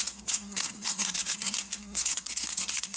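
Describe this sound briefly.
DaYan LingYun V2 3x3 speed cube, lubed with Lubix, being turned fast.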